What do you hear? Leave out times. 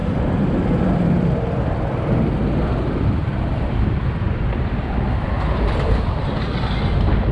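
Road traffic going by and steady wind rumble on the microphone of a moving bicycle.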